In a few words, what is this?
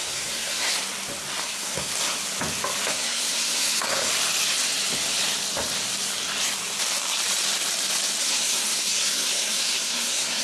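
frying food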